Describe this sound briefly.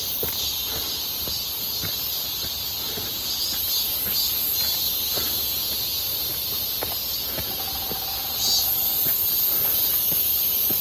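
Summer cicadas buzzing steadily in the trees.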